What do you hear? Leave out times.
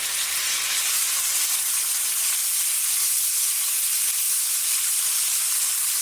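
Onions and whole spices frying in hot oil in a pot, sizzling.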